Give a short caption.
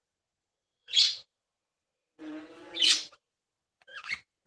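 Budgerigar chirping.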